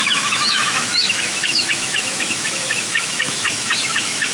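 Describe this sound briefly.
Common snipe calling.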